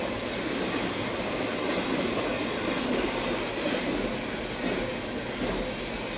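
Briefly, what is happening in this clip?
Freight train cars rolling steadily past, wheels clacking over the rail joints with a continuous rumble and rattle.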